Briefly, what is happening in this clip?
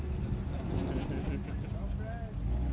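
Several sports and muscle cars accelerating hard away from the curb, one after another, their engines revving up in rising sweeps through the gears, with low engine rumble between the pulls.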